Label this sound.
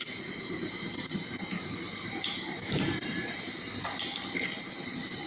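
cooking oil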